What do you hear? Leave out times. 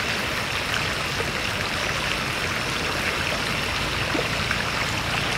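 Shallow river flowing over stones, a steady rush of water.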